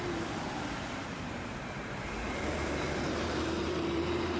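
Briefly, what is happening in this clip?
Road traffic.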